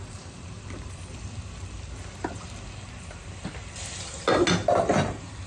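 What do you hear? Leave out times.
Glass lids set down on two saucepans.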